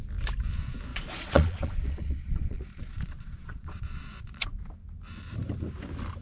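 Water lapping and slapping against a kayak hull, with wind rumbling on the microphone and a few sharp knocks and clicks from gear handled in the boat.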